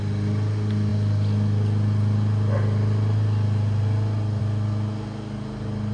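Steady low hum of a quadcopter drone's motors and propellers, dropping in level about four and a half seconds in.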